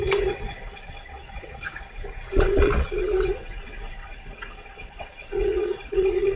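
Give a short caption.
Australian-style telephone ringback tone on an outgoing call.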